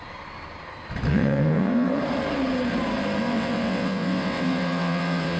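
Car engine starting: the revs climb sharply about a second in, then drop back and settle into a steady idle.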